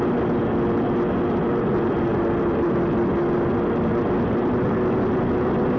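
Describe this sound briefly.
Twin electric motors and propellers of an AtomRC Swordfish FPV plane running steadily in cruise, recorded by its onboard camera.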